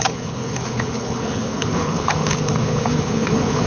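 A swarm of honeybees buzzing steadily close by, a low, even hum, with a few light clicks over it.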